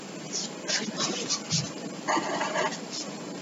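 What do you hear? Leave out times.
Graphite pencil scratching on paper in irregular strokes, mostly short with a few longer ones, faint.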